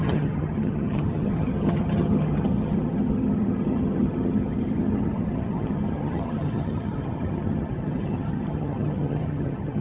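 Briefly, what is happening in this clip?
Car driving along a road, its engine and tyre noise running steadily.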